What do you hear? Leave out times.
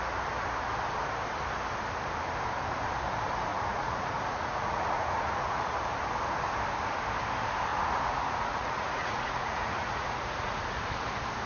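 Crickets chirping in a steady high-pitched trill that breaks off briefly now and then, over a low even background hiss.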